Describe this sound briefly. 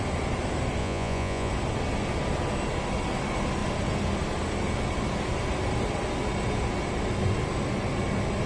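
Steady machinery noise of a PVC pipe extrusion line.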